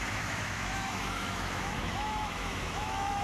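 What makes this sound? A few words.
tractor engine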